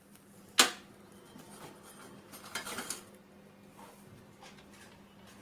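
A single sharp click about half a second in, then a cluster of clinks and scrapes as a metal spatula slides under a roasted bhakari and lifts it off the gas burner's grate, with a few faint taps after.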